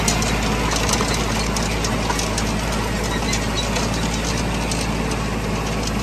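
Farm tractor engine running at a steady speed, heard up close from the machine, a constant low rumble with an even hum and light rattling.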